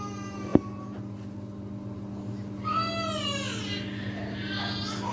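A cat meowing several times in long, falling calls over the steady hum of a Samsung front-loading washing machine on its final spin. Two sharp clicks come at the start and about half a second in.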